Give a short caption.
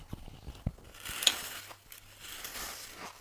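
Powdery white frost crunching and crackling as it is bitten and chewed close to the microphone.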